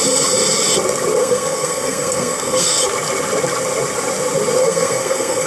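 Underwater sound picked up by a diver's camera: a steady rush of water noise, with a hiss near the start lasting about a second and a shorter hiss about two and a half seconds in, the sound of a scuba regulator as the diver breathes in.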